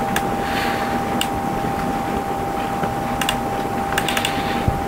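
Scattered sharp clicks of computer controls: a single click about half a second in, another a second later, a pair a little past three seconds in and a quick run of four or five near four seconds. A faint steady whine runs underneath.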